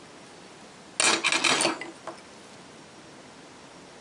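Small metal hand tools clattering on a hard work surface as one is put down and another picked up: a quick cluster of sharp, ringing clicks about a second in, with one faint tick just after.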